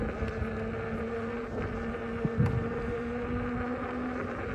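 Veteran Sherman electric unicycle's road noise while riding on a paved surface: a loud, steady tyre drone with a low hum in it, and a couple of bumps about halfway.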